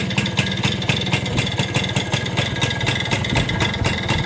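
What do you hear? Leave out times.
Yamaha 80cc two-stroke motorcycle engine idling.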